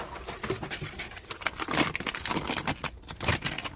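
Thin plastic MRE flameless-heater bag and food pouches crinkling and rustling as the heated pouches are pulled out, with a dense run of irregular crackles.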